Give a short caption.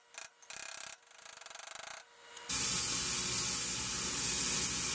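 An electric power tool running in short, cut-together stretches.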